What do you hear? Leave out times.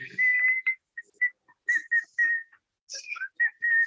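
A person whistling a run of short and held notes near one pitch, with small steps up and down.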